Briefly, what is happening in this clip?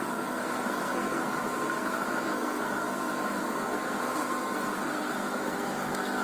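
Steady hum and watery hiss of aquarium equipment, an air pump driving a sponge filter, running without change.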